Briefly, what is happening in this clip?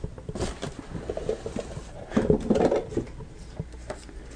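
Light rustling and soft clicks of packaging and accessories being handled while an Android TV box is unpacked, over a low steady hum.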